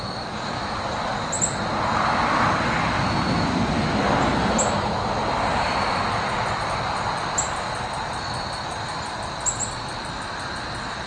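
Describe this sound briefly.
Evening field ambience: insects chirring in a steady high tone.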